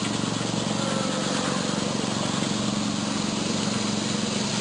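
Ride-on miniature railway train running along its track: a small engine drones steadily with a fast, even pulse.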